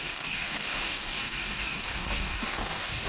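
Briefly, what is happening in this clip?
Mountain bike's rear freehub ratcheting steadily as the bike coasts down a dirt trail, with tyre noise.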